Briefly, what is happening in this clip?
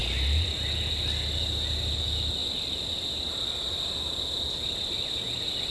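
Insects droning in a steady high-pitched buzz.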